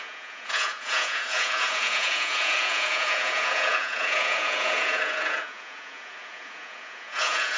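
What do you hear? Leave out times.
Hand-held woodturning chisels cutting a spinning wooden spindle on a small wood lathe: a steady rasping, shaving cut.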